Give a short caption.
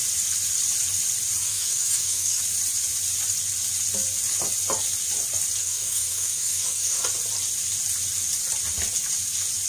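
Beef ribs sizzling in hot oil in a frying pan.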